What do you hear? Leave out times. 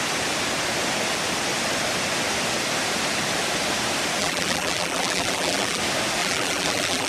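Steady, unbroken rushing of the Kravica waterfall on the Trebižat river, many streams of water pouring over tufa cascades into the pool below.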